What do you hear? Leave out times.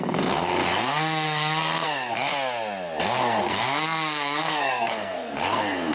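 Husqvarna two-stroke chainsaw cutting through logs.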